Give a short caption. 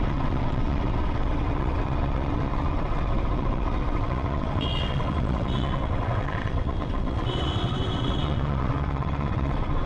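Motorcycle riding in traffic: steady engine and road noise.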